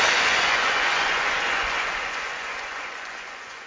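Large theatre audience applauding, fading out steadily to almost nothing by the end.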